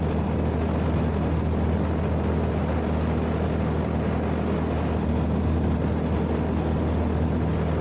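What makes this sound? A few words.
aircraft engine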